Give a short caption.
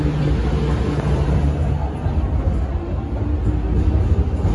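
MTR Q-Train electric multiple unit pulling out of the station and gathering speed past the platform.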